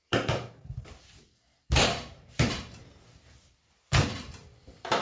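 About five separate dull knocks and thumps on a wooden cutting board as a slab of raw pork belly is handled and turned over on it, each stroke dying away quickly.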